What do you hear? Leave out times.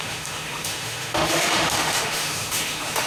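Kitchen clatter of a pot, utensils and containers.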